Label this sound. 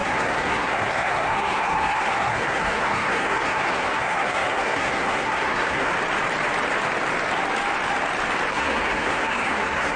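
audience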